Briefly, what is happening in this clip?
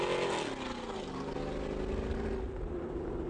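Pickup truck engine running.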